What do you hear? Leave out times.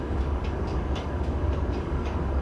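Tokyo Metro 7000 series electric train with Mitsubishi IGBT-VVVF inverter control, heard from inside the car.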